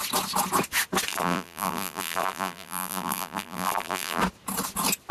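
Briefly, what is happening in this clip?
Fabric scissors cutting cotton fabric around a pinned paper pattern: a long, irregular run of short snips and blade clicks, faint.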